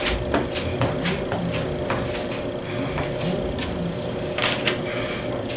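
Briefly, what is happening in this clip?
Spreader scraping and tapping on a mixing board as body filler is worked together with hardener: irregular strokes and sharp clicks.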